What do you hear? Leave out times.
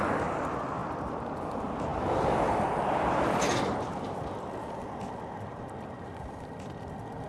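Road traffic going by.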